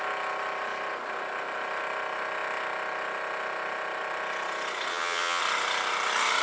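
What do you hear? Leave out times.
Electric scroll saw switched on and running, its reciprocating blade cutting through a glued-up wooden board to round off the corners.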